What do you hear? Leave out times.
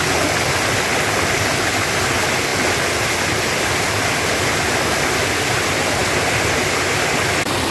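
Steady rushing of flowing water, a continuous wash with no distinct events.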